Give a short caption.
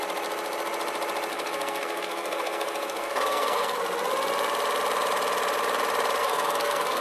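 Sewing machine running steadily while free-motion quilting through a layered quilt sandwich.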